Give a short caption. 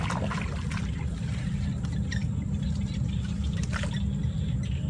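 Shallow muddy water splashing and sloshing as a person works a crab trap by hand and wades through it: scattered short splashes.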